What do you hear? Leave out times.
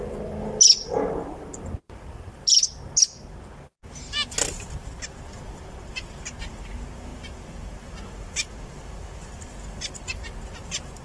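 Caged zebra finches calling: a quick run of short chirps.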